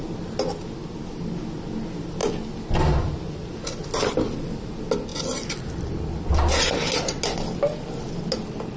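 Metal spoon clinking and scraping against a cooking pot while stirring cooked chicken biryani rice, in scattered knocks. The loudest knock, with a dull thud, comes about three seconds in, and a quick run of clatters follows around seven seconds.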